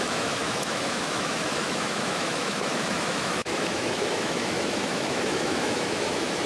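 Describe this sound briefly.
Sliced red chilies sizzling in hot oil in a wok, a steady crackling hiss.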